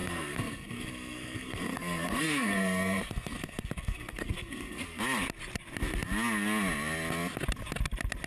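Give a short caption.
Yamaha YZ125 two-stroke single-cylinder motocross bike engine being ridden, its pitch rising and falling again and again as the throttle is opened and closed through the gears. Frequent sharp knocks and rattles run through it.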